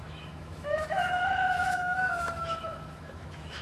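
A single long animal call about a second in: one held note with a short rising start, lasting about two seconds and dipping slightly in pitch before it stops.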